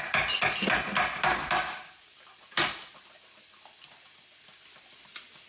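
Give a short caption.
Kitchen knife chopping banana on a wooden cutting board.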